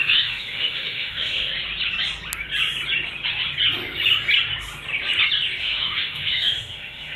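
A colony of budgerigars chirping and chattering without pause, a dense twittering with now and then a louder chirp.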